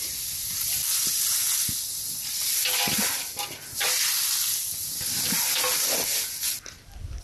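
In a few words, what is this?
hay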